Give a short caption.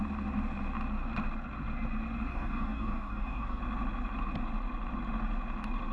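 Suzuki Bandit 1200's inline-four engine running at low speed in traffic.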